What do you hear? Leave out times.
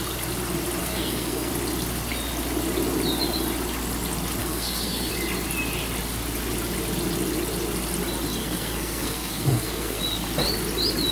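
Garden birds chirping now and then over a steady low rushing background.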